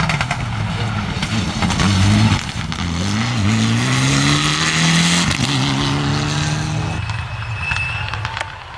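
Mitsubishi Lancer Evolution X rally car's turbocharged four-cylinder engine at full throttle, climbing in pitch with upshifts about two and a half and five and a half seconds in. It fades as the car drives away.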